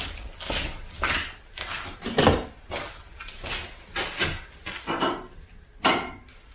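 Handling noises as a hydraulic hose on a compact tractor's rear remote is pulled and repositioned by hand: irregular rustles and light knocks of hose and fittings against metal, with one louder knock about two seconds in.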